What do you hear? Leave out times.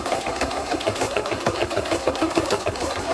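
Electric sewing machine running steadily at a rapid, even stitch rate, stitching through sew-on Velcro tape and cotton fabric.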